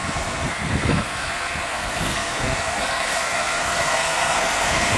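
Streamlined LNER A4 Pacific steam locomotive moving slowly tender-first, with steam hissing steadily from its open cylinder drain cocks and a few low, irregular chuffs. The sound grows louder as the engine draws near.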